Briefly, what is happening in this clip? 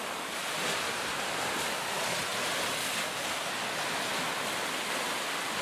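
Small ocean waves breaking and washing up on a sandy beach: a continuous rush of surf.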